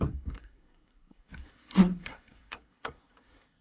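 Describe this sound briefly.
Knocks and thumps of things being shifted about inside a small wooden shed, with its plank door bumping.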